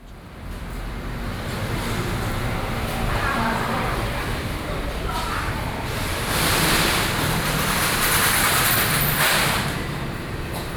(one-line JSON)
{"title": "瑞芳區龍潭里, New Taipei City - In the Market", "date": "2012-06-05 17:50:00", "description": "In the Market, Binaural recordings, Sony PCM D50", "latitude": "25.11", "longitude": "121.81", "altitude": "63", "timezone": "Asia/Taipei"}